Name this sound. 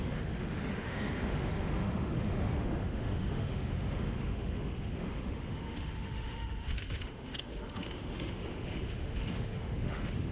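wind noise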